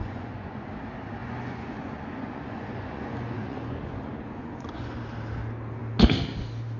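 Steady outdoor background noise with a low hum of distant traffic, then one sharp knock about six seconds in.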